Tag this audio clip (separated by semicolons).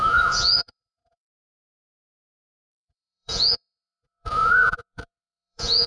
2021; Bengaluru; bengaluruconfinementsoundscape; bird; birdcalls; birds; cuckoo; evening; field-recording; india; Indian-bulbul; Karnataka; march; urbanscape